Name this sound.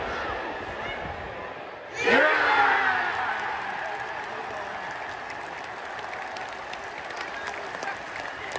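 crowd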